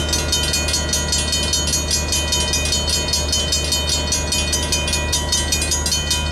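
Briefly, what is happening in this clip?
Low, steady hum of a diesel locomotive engine.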